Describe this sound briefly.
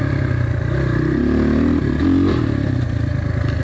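Dirt bike engine being ridden, its pitch rising and falling continuously as the throttle is worked, with a few sharp knocks along the way.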